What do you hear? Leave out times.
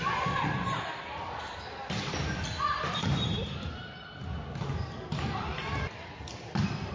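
Indoor volleyball play in a gymnasium: repeated sharp smacks of the ball being passed, hit and bouncing on the hardwood floor, mixed with players' indistinct calls and shouts, echoing in the large hall.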